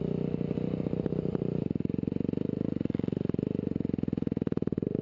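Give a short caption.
Dirt bike engine running under load while being ridden, its note rising and falling with the throttle, with short clattering knocks over the bumps.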